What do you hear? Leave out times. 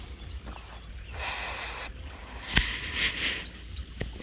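Steady high-pitched insect drone, broken by several short bursts of hissing noise.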